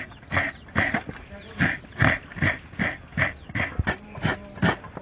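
Fresh coconut being scraped by hand against a grater, a rhythmic scrape about two to three strokes a second as the flesh comes off in shreds.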